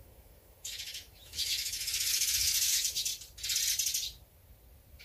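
A bird's harsh, rapid rattling chatter in three bursts: a short one just over half a second in, a long one of about two seconds, then another lasting just under a second.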